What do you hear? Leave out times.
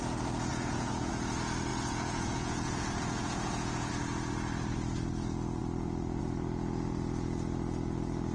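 Tractor-driven wood chipper running with a steady low hum.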